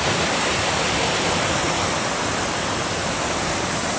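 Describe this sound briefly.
Small waterfall cascading over rock ledges into a pool.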